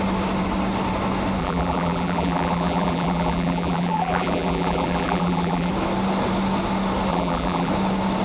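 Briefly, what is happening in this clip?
Engine and road noise of a car cruising on a highway, heard from inside the cabin.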